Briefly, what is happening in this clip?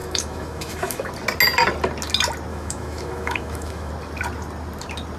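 Whisk and ladle clinking against a metal pot as bánh xèo batter is stirred.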